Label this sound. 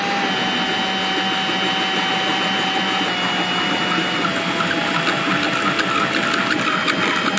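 drill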